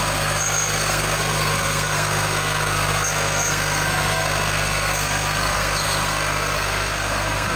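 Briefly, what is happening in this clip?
New Holland Ford 7740 tractor's diesel engine running steadily while it pulls a four-furrow plough.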